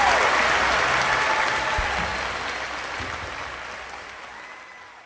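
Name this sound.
applause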